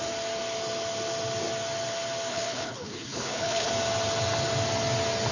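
Ryobi 1600 PSI electric pressure washer running, its motor and pump whining steadily under the hiss of the water jet blasting concrete. About two and a half seconds in, the whine drops sharply in pitch and comes back up a moment later.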